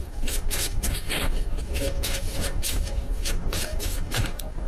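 A tarot deck being shuffled by hand: a quick, uneven run of sharp card snaps and slaps.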